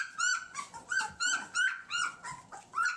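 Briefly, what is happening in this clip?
A litter of two-week-old standard poodle puppies squealing and whining.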